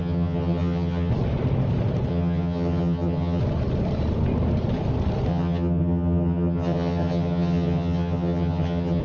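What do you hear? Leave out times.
Inside a car driving in heavy rain: steady road and tyre noise on the wet surface under the hiss of rain hitting the windscreen and roof.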